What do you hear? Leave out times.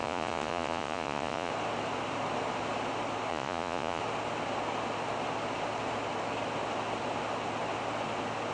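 A 1985 Hobby 600 motorhome on a Fiat Ducato base cruising at about 98 km/h: an even rush of road and wind noise with a steady low hum underneath.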